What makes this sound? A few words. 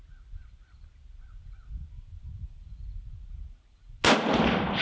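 rifle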